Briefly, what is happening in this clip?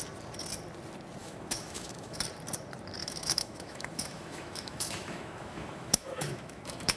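Clay poker chips clicking together in short irregular clusters as they are shuffled and handled at the table.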